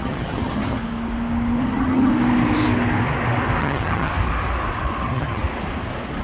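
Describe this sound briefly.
A car driving past in the street.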